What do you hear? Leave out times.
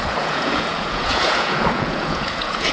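Small sea waves breaking and washing up a pebble beach.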